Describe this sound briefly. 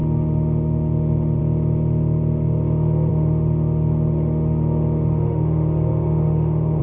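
Outboard motor of an aluminium fishing boat running steadily at cruising speed: a constant engine drone, with the rush of water along the hull.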